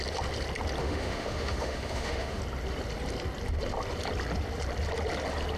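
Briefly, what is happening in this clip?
Water lapping and splashing against a kayak's plastic hull as it is paddled through light chop, with small sharp splashes now and then. Under it runs a low steady rumble of wind on the microphone.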